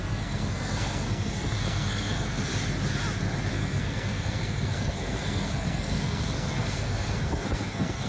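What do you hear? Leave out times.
Light propeller aircraft: a steady rushing engine and propeller noise throughout, with a low-wing single-engine propeller plane passing low overhead.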